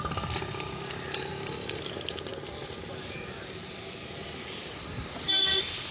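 A vehicle horn toots once, briefly, about five and a half seconds in, over a steady hiss of rain and traffic on a wet road.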